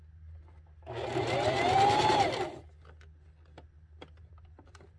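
Electric sewing machine running a short burst of stitches, about a second and a half long, starting about a second in; its motor whine rises and then falls as it speeds up and slows. Faint clicks follow as the fabric is handled.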